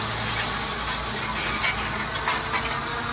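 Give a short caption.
Tractor engines and a tractor-drawn forage harvester running steadily, chopping standing corn for silage, with a continuous drone.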